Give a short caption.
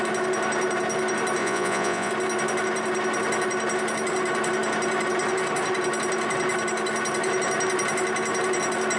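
Milling machine face-milling the mounting flange of a warped cast-iron John Deere 8000-series exhaust manifold flat. The spinning cutter runs in the cut with a steady machine hum and cutting noise that holds even throughout.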